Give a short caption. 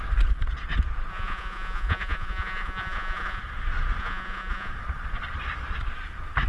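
Mountain bike rolling fast down a dirt trail: a steady rush of wind on a helmet-mounted GoPro over a jolting low rumble from the tyres and frame on the rough ground, with occasional sharp knocks as the bike hits bumps.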